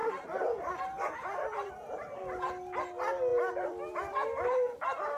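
A pack of chained husky sled dogs barking, yipping and howling at once, with one long held howl in the middle that rises in pitch at its end.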